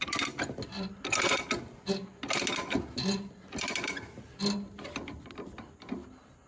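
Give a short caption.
Chain ratchet binder being cranked to tighten a load chain.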